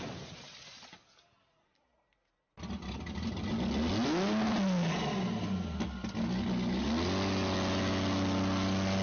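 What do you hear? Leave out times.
Engines revved hard in a run of short clips: a brief rev.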